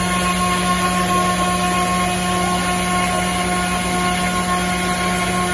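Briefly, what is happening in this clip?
KOMO CNC router's spindle running while cutting an MDF sheet: a steady machine noise with several steady whining tones over it.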